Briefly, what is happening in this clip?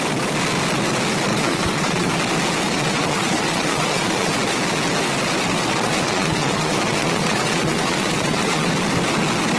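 F-16 fighter's jet engine running at full power with the afterburner lit during a ground run, a loud steady rushing noise.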